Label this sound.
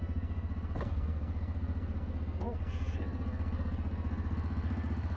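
ATV engine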